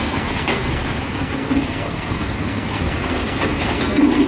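A load of soil and stones sliding down a tipping tractor trolley's raised steel bed and spilling onto a heap: a steady rushing rumble with stones clattering, over the tractor's engine running.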